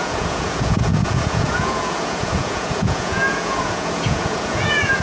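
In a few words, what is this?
cat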